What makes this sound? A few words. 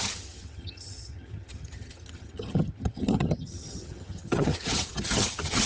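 leaf rake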